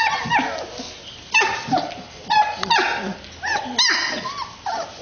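Young German Shepherd puppies yelping and whining: a run of short, high-pitched calls, one every half second or so.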